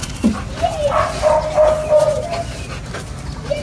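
A young dog whining: one long, high whine that starts about a second in and holds for nearly two seconds, then a short falling whine near the end.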